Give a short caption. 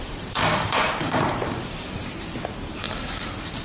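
Hands handling a canvas watch strap with a steel buckle.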